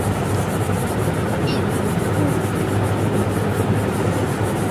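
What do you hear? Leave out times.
Pencil scratching on drawing paper as lines and shading are drawn, soft and steady, with a few light clicks of the pencil.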